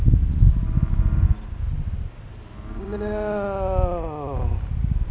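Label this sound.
man's voice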